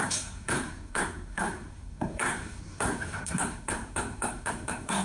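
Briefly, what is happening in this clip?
Ping-pong balls bouncing on a table-tennis table.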